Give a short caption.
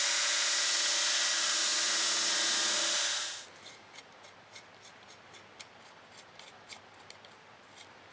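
A portable band saw runs steadily while cutting a small part.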